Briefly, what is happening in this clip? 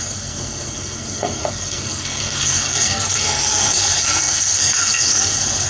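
Curd poured from a bowl into a pot of hot oil and fried onions.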